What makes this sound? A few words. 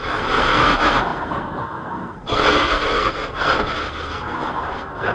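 breathing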